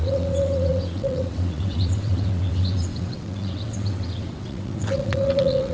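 Birds calling outdoors: a small bird's short high chirps repeating every fraction of a second, and twice a lower, drawn-out cooing note, near the start and again near the end, over a steady low hum.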